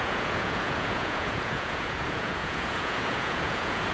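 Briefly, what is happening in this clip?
Calm sea at very low tide.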